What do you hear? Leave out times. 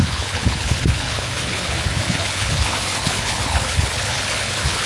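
Outdoor crowd ambience of background voices and splashing water, with a steady low hum.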